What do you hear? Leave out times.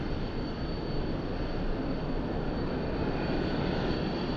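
Twin turbofan engines of an ANA Boeing 777 at takeoff power as the jet lifts off and climbs away: a loud, steady roar.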